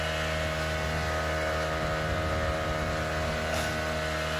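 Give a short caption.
Motor of a small canopied passenger boat running steadily at an even speed, a constant sound with several held tones.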